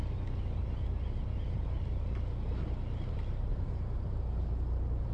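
Fishing boat's engine running steadily: a constant low hum.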